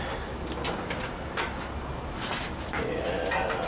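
Stainless steel kitchen tongs clicking and knocking lightly while lifting a rack of cooked pork ribs out of a tin-foil pan, over a steady low rumble. A few short, sharp clicks, the clearest about one and a half seconds in.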